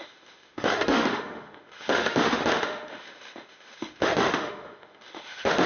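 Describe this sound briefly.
Aerial fireworks going off in a steady barrage.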